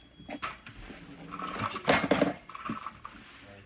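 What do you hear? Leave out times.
Flat mop being pushed back and forth over a vinyl floor, its head knocking and scraping in short strokes.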